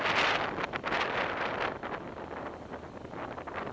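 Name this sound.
wind noise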